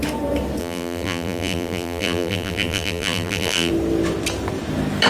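Small screwdriver working a terminal screw on a plastic timer socket: faint scattered clicks and scrapes, then a much louder clatter of hard objects near the end.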